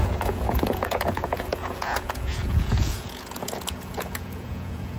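Car tyre rolling over and crushing crunchy objects: a quick run of sharp cracks and crackles over the low rumble of the car, which drops away about three seconds in, leaving a few scattered clicks.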